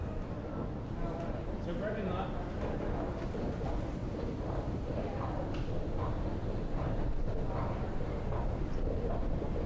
Giardini della Canapina, Via Canapina, Perugia, Italia - la cupa escalators
sounds of the escalators
22 May, ~16:00